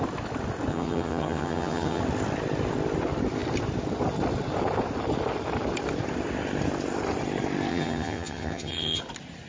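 Small motorcycle engine running close by on the road, its note wavering, over wind rumbling on the microphone. A brief high squeal comes about eight and a half seconds in, after which the engine sound drops away sharply.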